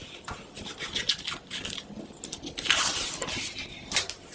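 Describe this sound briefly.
The waterproof top layer of wallpaper being peeled off a wall by hand: a continuous crackling, ripping sound with many sharp crackles.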